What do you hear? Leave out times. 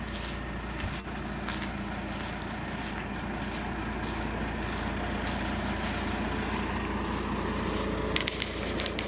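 Heavy-haul truck and multi-axle lowboy trailer on the move: a steady low engine hum with road and tyre noise, growing a little louder.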